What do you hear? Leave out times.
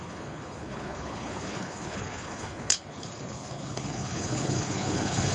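A passing vehicle rumbles by.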